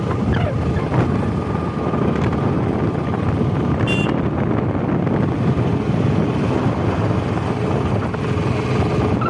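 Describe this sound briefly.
A road vehicle running along the road, heard from on board: steady engine and road rumble with wind noise.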